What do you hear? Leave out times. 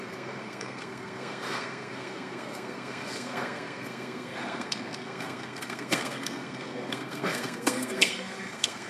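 Claw crane machine being played: a steady machine hum with scattered clicks and knocks from the claw and controls, and background voices in a public room.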